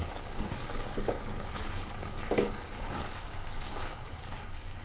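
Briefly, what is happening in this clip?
Spinach and mixed vegetables sizzling quietly in a kadai while being stirred with a silicone spatula, with a few soft scrapes of the spatula against the pan.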